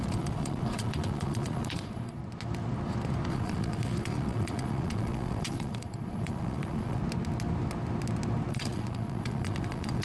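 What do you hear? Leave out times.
Wood fire of sticks and branches burning in an open firepit, crackling with sharp pops at irregular intervals, over a steady low hum.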